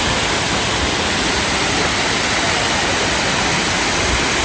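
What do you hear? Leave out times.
Rushing water of the Kuhflucht waterfall's tiered cascades.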